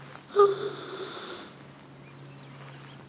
walk through high grass, far away train, birds, winds ...
Maribor, Slovenia, 23 May 2014